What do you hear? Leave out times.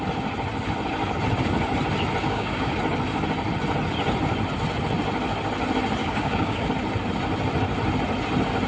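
Tractor-driven NJT multi-crop thresher running steadily while threshing green gram, its drum and fans going together with the tractor's engine in one dense mechanical noise.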